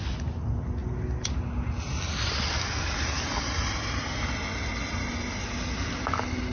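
A Veline magenta firework star burning with a steady hiss that starts about one and a half seconds in and dies down near the end. A sharp click comes just before the hiss and another near the end.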